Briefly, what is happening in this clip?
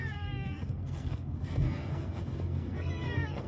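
Pregnant tabby-and-white stray cat meowing.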